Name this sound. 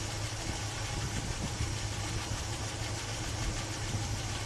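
car engine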